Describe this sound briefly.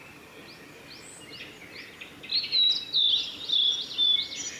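Male blue-and-white flycatcher singing.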